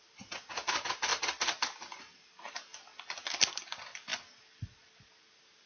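Potato chip bag crinkling as it is handled, in two flurries of rapid crackles, each under two seconds long.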